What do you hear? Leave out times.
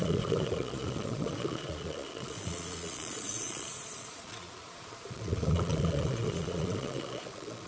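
Scuba diver breathing through a regulator underwater.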